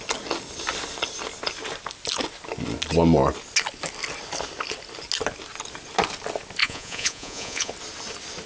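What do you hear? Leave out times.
Close-miked chewing of chili cheese nachos: tortilla chips crunching and crackling between the teeth, with wet mouth sounds.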